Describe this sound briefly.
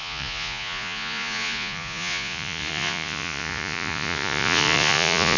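1992 Mach 1 snowmobile's 521 two-stroke engine revving up and down as the sled approaches, growing louder.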